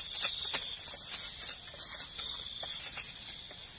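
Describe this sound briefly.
Steady high-pitched trilling of insects, with irregular sharp cracks and scrapes of sickle blades cutting and peeling sugarcane stalks.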